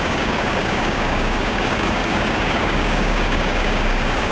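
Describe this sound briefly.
Car driving on a wet road, heard from inside the cabin: a steady, even hiss of tyres on wet asphalt.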